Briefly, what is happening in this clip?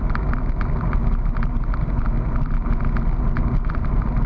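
Honda PC800 Pacific Coast motorcycle's V-twin engine running at a steady cruise, mixed with wind rushing over the microphone. The sound is loud and even throughout.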